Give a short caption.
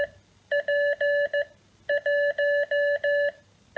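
Code practice oscillator in Morse tutor call-sign mode, beeping random call signs in Morse through its small built-in speaker. Each call sign comes at a slightly different pitch: a lower tone for the first few groups.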